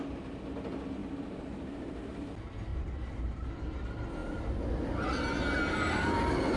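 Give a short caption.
Inverted roller coaster train running on its steel track.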